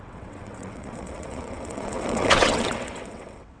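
A loose car tyre rolling along a street, growing louder up to a splash about two and a half seconds in as it runs through a puddle, then fading away.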